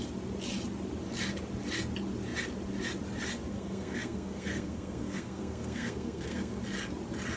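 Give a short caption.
Edwin Jagger DE89 double-edge safety razor cutting stubble through lather in short strokes.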